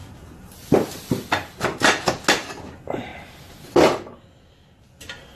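Metal clanks and knocks of a Delta compound miter saw's turntable being worked loose and lifted off its base: a quick run of clatters, then one loudest knock about three and a half seconds in.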